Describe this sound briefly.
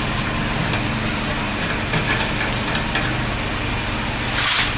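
Hand tap being turned with a T-handle tap wrench in a steel plate held in a bench vise: faint metallic clicks and creaks over a steady low hum.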